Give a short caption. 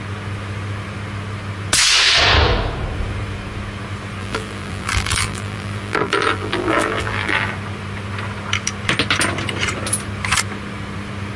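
A single suppressed rifle shot from a Blaser R8 in .308 Win. with a freshly cleaned Hausken JD 224 XTRM suppressor, about 103 dB(A) at the meter, with a short echoing tail, over a steady low hum.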